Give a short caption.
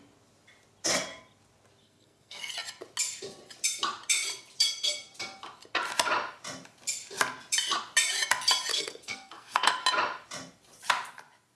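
Dishes and cutlery clinking and clattering.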